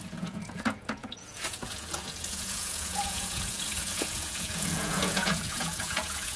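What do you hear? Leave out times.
Running water splashing onto star fruit in a woven bamboo basket while hands rub and turn the wet fruit, with small knocks and clicks.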